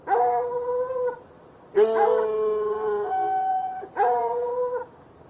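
Hounds baying in long, drawn-out howls: three held calls about a second apart, the middle one longer and ending on a higher note.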